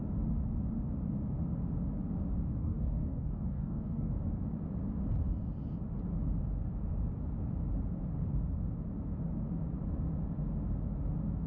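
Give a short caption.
Steady low road and engine noise heard from inside a car cabin while driving at speed through a highway tunnel.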